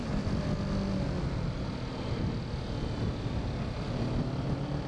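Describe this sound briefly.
2017 Kawasaki Ninja 650's parallel-twin engine on its stock exhaust, heard from the bike under way. The revs climb and fall.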